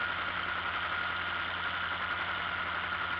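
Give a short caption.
Vintage farm tractor engine running steadily under way, heard from aboard the tractor.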